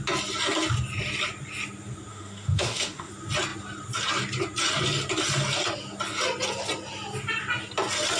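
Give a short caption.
Steel ladle stirring and scraping around a stainless steel pot of thickening soup, with a few dull knocks. The soup is kept stirred nonstop so the gram-flour slurry just added does not clump.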